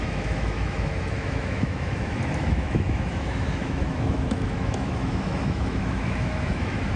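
Steady city street noise: a continuous low rumble of road traffic.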